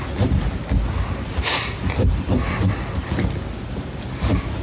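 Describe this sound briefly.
Small pumpkin-carving knife sawing and pressing into a pumpkin's rind, with quiet, irregular knocks and scrapes as the pumpkin moves on a wooden board.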